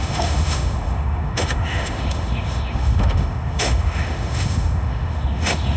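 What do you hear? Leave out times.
Round-point shovel digging into soil and sod.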